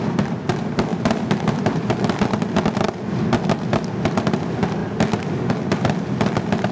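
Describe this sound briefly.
Fireworks going off: a long, dense run of rapid bangs and crackles, with sharper reports standing out over a continuous noisy rumble.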